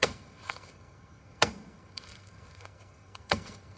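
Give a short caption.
A blade chopping into wood or stems.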